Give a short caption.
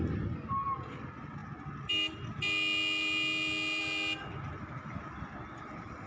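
Car horn: a short tap.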